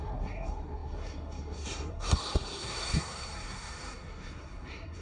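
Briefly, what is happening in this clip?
Footsteps on a debris-littered concrete floor.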